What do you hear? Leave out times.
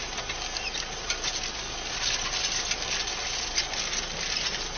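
Tractor engine running steadily under load while pulling a Kverneland mounted plough through stony ground.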